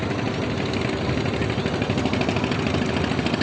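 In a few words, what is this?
boat engine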